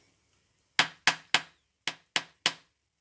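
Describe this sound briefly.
Six sharp taps in two quick sets of three on scored float glass, made with a wheel glass cutter to run the crack along the score line. Softer clinks and scrapes follow as the broken pieces of glass are eased apart on a plastic cutting mat.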